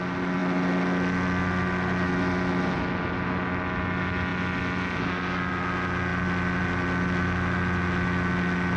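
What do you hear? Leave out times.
Paramotor engine and propeller running at a steady pitch.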